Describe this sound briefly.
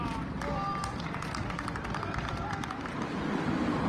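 Road traffic passing in waves.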